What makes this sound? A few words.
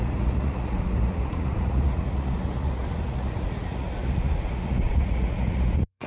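weir water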